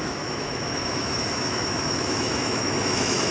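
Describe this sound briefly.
A diesel freight train passing.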